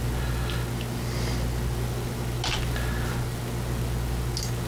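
Computer mouse clicking twice, sharp and short, about two and a half seconds in and again near the end, over a steady low hum.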